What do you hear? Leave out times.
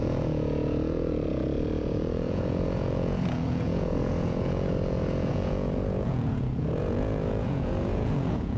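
Yamaha WR250F's 250 cc four-stroke single-cylinder engine running as the dirt bike is ridden along a trail.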